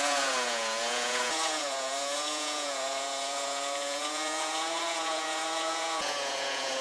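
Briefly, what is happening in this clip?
Small gasoline snowblower engine running under load while clearing deep snow, its pitch rising and dipping as it works through the drifts, over a steady hiss.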